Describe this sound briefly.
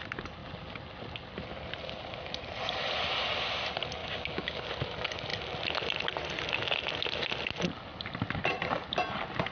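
Batter-coated boiled egg pieces deep-frying in hot oil in a steel kadhai: a dense sizzling hiss full of sharp crackles.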